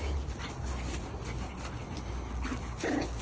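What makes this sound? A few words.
dog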